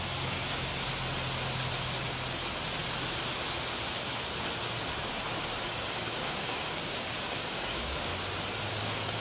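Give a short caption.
Heavy rain mixed with hail pelting a paved street and parked cars: a steady, dense hiss that does not let up.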